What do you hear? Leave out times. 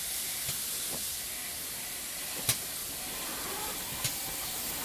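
Standing steam locomotives letting off steam in a steady hiss.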